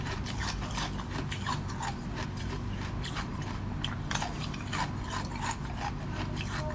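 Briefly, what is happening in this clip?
Close-miked crunching and chewing of hard frozen ice, a fast, dense run of sharp crackles and snaps over a low steady hum.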